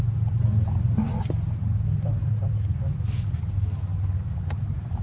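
A steady high-pitched insect drone over a low rumble, with a few faint clicks and rustles.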